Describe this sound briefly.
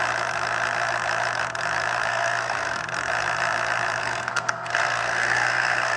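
Electric citrus juicer's motor running steadily, its reamer spinning as an orange half is pressed down onto it.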